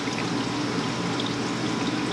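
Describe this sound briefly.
Steady trickle and splash of water circulating through a reef aquarium, with small scattered ticks over an even rush.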